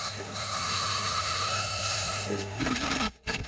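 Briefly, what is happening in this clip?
Bandsaw running with a steady hum while it cuts a slot into a small wooden block.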